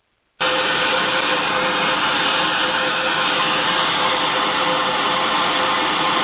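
Workshop machinery running steadily: an even rushing noise with a steady hum, cutting in abruptly about half a second in.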